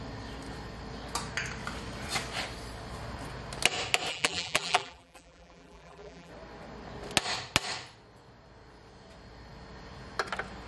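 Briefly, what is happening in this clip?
Metal tool clinks and hammer taps on a car's lower control arm and subframe bolts, scattered irregularly.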